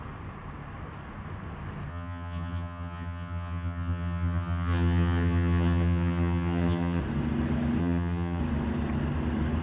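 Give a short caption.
Outboard motor of an inflatable rescue boat running.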